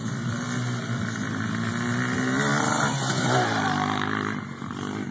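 Red sport ATV (quad bike) engine revving as it accelerates and passes close by. The pitch rises for a couple of seconds, then drops as it goes past, loudest about three and a half seconds in, and fades as it moves away.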